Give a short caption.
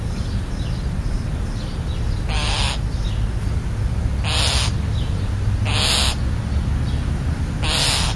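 Crow cawing.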